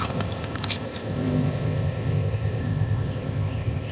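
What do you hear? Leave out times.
Chickens close to the microphone making low, drawn-out clucking sounds.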